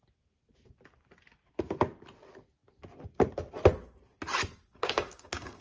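A shrink-wrapped cardboard trading card box being handled on a desk: starting about one and a half seconds in, a few knocks of the box against the desktop, then fingers rubbing and scraping at its plastic wrap.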